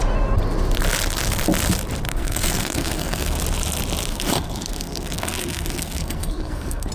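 A round, crusty loaf of bread being torn apart by hand, the crust crackling and crunching, with a few sharp cracks as it breaks. The crackling is loudest in the first half.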